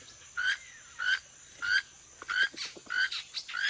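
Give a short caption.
Keel-billed toucan calling.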